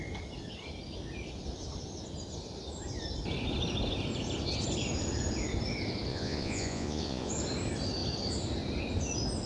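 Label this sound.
birds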